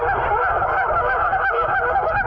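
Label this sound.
goose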